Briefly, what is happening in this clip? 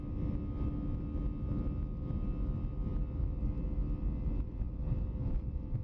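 Airbus A320 cabin noise while taxiing: the engines' steady hum at taxi power over a low rumble from the wheels.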